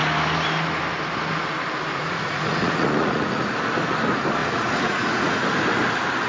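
Farm tractors driving past one after another, their diesel engines running steadily.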